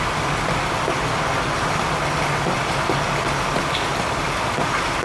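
Steady outdoor background noise with a few soft, irregular taps of rubber-soled sneakers stepping on wet stone paving, about half a dozen, most of them in the second half.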